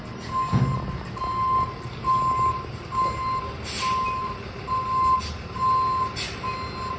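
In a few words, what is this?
backup alarm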